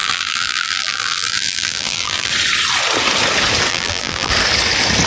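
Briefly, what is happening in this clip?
Stream flowing.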